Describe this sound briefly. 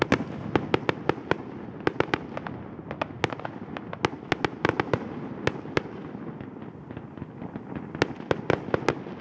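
Aerial fireworks display.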